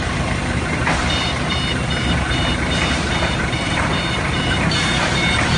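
Forklift reversing alarm sounding a steady series of high beeps from about half a second in, over the low, steady running of the HELI 2.5-tonne forklift's engine as it backs away with a load of timber.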